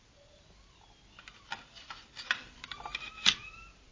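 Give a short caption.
Plastic parts of a solar window vent fan being handled and set down.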